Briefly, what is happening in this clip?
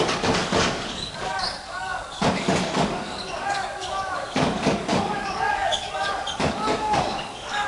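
A handball bouncing and thudding on the wooden court floor of a sports hall, in irregular knocks, amid players' shouts and calls.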